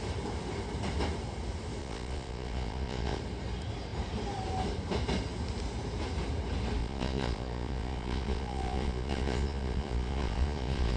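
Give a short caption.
Hankyu electric train running, heard from inside the passenger car: a steady rumble of wheels on rails, with scattered sharp clicks.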